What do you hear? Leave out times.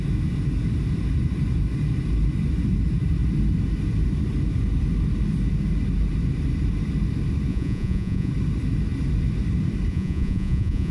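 Steady jet airliner cabin noise heard from a seat over the wing: the deep rumble of a Boeing 737's CFM56 turbofan and rushing airflow, with a faint steady high whine, during the descent on final approach.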